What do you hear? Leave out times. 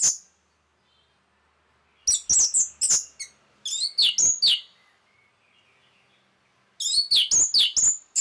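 Orange-headed thrush singing.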